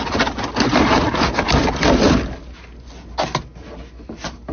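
Packaging inside the RC truck's box being handled and shifted: rustling and scraping for about two and a half seconds, then a few light clicks and knocks.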